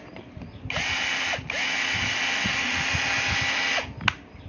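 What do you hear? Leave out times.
National cordless drill-driver run by its trigger.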